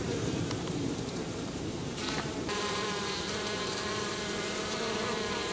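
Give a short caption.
Minnesota Hygienic honey bees buzzing in flight close by. Individual bees pass near several times, their buzz swelling and fading over a steady background hum.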